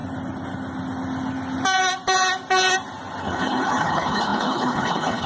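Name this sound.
diesel locomotive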